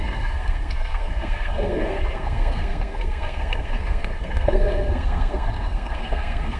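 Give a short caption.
Underwater ambience from a diving camera: a steady low rumble of moving water with gurgling and a faint steady whine.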